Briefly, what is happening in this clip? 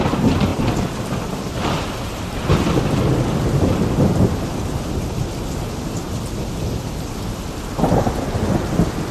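Thunderstorm.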